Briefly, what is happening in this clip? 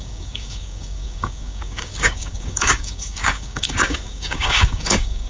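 Glossy slime handled by hand: peeled out of a silicone mold, stretched and squeezed, making many small sticky clicks and pops.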